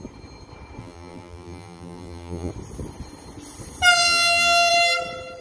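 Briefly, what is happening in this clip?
Trenitalia ETR 104 Pop electric multiple unit approaching with a low rumble.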